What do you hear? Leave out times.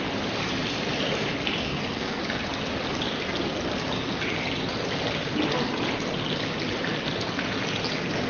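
Running water splashing steadily.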